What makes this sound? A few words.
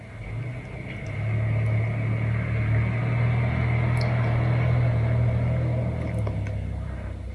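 engine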